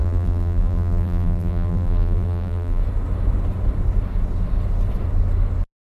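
Steady low rumble of a moving car heard from inside the cabin, with a faint steady hum over it; it cuts off abruptly about five and a half seconds in.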